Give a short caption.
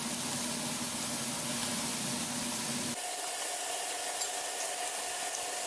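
Meat sizzling steadily on a tabletop Korean-barbecue grill pan.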